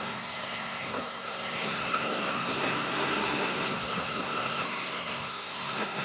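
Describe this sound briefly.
Toilet paper rewinding machine running through repeated winding cycles.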